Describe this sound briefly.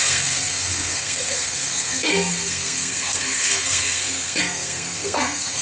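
Boiling water poured onto pulao rice frying in hot oil in a steel pot.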